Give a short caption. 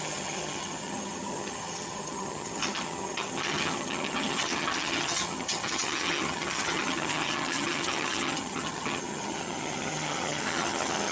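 Sumitomo crawler excavator's diesel engine running steadily under work as it handles logs with its grapple.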